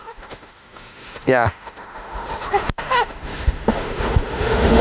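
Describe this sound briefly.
Laying hens clucking in short, scattered calls while they crowd a trough feeder, with runs of small clicks between them.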